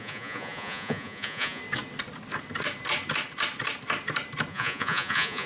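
Small metal nuts being put back on and spun by hand along the long bolts of a propeller hub. The result is a run of quick, irregular light metallic clicks that starts about a second in.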